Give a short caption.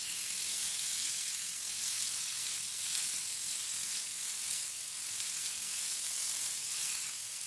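Pork belly sizzling in a hot ridged grill pan as the pieces are laid in with tongs.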